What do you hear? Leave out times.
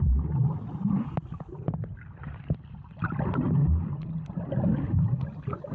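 Muffled sloshing and gurgling of seawater around a submerged phone microphone, with irregular low thumps as the water and the hand holding the phone move.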